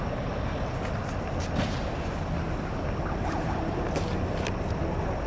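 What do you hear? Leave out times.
Can-Am DS 250's 250 cc four-stroke engine idling steadily.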